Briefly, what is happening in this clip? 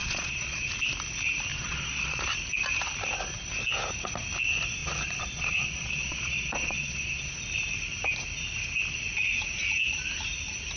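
Night-time tropical jungle insect chorus, a steady high-pitched trilling.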